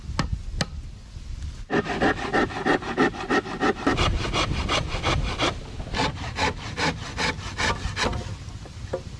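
Hand saw cutting across a wooden plank in quick, even back-and-forth strokes, starting about two seconds in and stopping near the end, after two sharp knocks of wood about half a second in.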